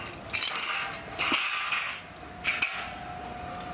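Steel ride parts clattering and clanking in three short bursts during the dismantling of a funfair ride, with a faint steady tone coming in about halfway through.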